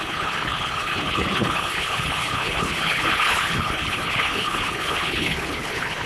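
A vehicle engine running steadily, with a steady high hiss over it.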